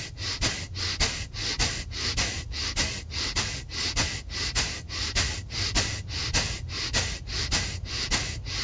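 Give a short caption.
Kapalbhati (breath of fire) breathing.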